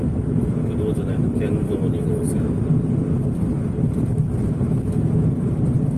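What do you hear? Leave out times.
Car interior noise while driving: steady engine and road rumble, mostly low in pitch and even in level.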